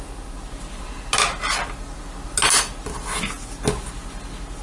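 Handling sounds: a metal knitting needle and cotton knitting being picked up and moved about on a tabletop, giving a few scattered clicks and light knocks, the loudest about two and a half seconds in, over a low steady hum.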